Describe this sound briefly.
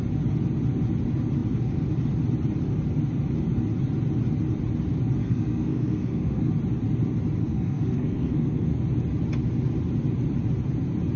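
Steady low roar of engine and airflow noise heard inside a jet airliner's cabin during descent, with a faint steady hum above it.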